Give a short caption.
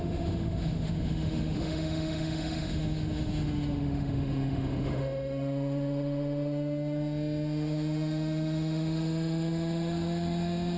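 Lola Mk1 sports-racer's engine heard from its open cockpit, running at a steady pitch.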